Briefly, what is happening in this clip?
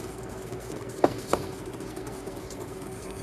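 Pan sauce faintly simmering in a stainless sauté pan under a steady low hum.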